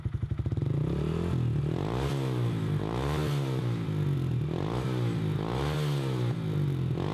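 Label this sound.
motorcycle exhaust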